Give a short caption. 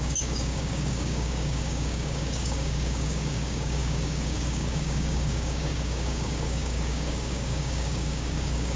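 Satelec P5 Newtron piezoelectric scaler with an H3 tip on low power, worked against plastic typodont teeth: faint high squeaks and chirps from the vibrating tip on the plastic, over a steady low hum.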